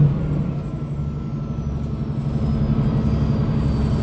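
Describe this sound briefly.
MAN NG313 articulated bus heard from inside the cabin, its six-cylinder MAN D2866 diesel and ZF 5HP-592 automatic gearbox.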